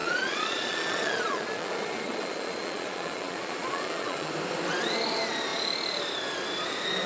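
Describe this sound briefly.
Hydraulic pump of a large-scale RC Liebherr 954 excavator whining as it digs.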